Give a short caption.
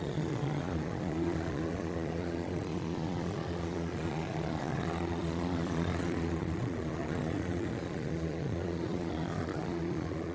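A pack of quarter midget race cars circling a small oval, their small single-cylinder engines running together in a continuous, overlapping buzz as they pass through the turn.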